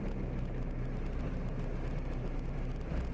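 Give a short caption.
Jabiru light aircraft's engine and propeller running steadily at reduced power, heard from inside the cockpit through the landing and rollout on the runway.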